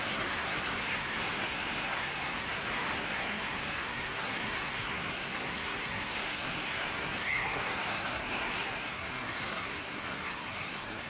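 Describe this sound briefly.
Floodwater flowing and washing across a flooded street, a steady rushing noise.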